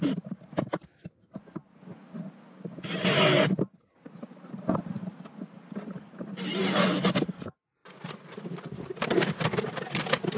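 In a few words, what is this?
cordless drill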